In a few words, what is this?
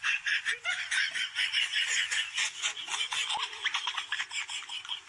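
cat claws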